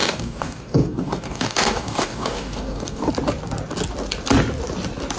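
Bubble wrap and plastic packing crinkling and rustling as hands pull it out of a cardboard box, with a few sharp rips and knocks from the tape and cardboard.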